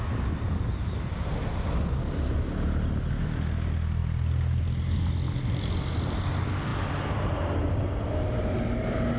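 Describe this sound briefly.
City street traffic: vehicle engines and tyres make a steady low rumble.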